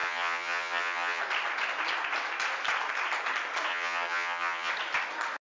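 Audience applauding, a dense, steady patter of many hands that cuts off suddenly near the end.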